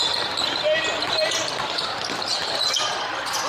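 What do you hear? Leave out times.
Basketball game in a large, echoing gym: the ball bouncing on the court and sneakers giving short, repeated squeaks, with players and spectators shouting indistinctly throughout.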